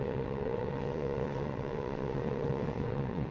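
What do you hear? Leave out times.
Tobu 9000-series electric train with GTO-VVVF inverter control running, heard from inside the car.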